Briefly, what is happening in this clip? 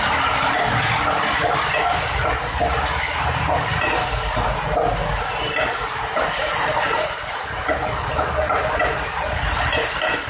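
Wooden spatula stirring and scraping mushrooms and tomato around a frying pan, over a sizzle of frying.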